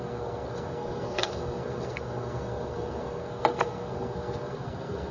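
A few light, sharp clicks and taps of small metal engine parts and tools being handled while a model hit-and-miss engine is taken apart, over a steady faint hum. One click comes about a second in, two come close together about three and a half seconds in, and a few more come near the end.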